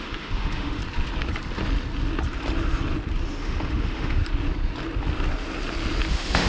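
Wind buffeting the microphone of a mountain bike's onboard camera, over tyres rolling on a sandy dirt trail, with scattered small clicks and rattles from the bike. A louder rush comes shortly before the end.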